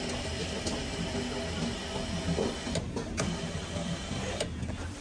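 A steady low machine hum, with sharp clicks about three seconds in, the loudest just after, and another near the end.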